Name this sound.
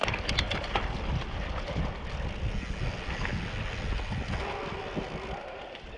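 wind noise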